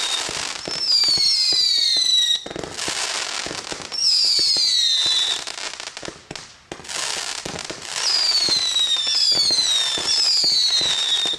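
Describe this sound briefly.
Firework barrage (cake) firing shot after shot with rushing bursts of noise.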